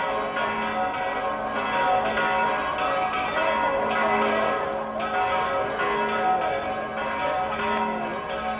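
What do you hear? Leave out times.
Church bells ringing a rapid festive peal.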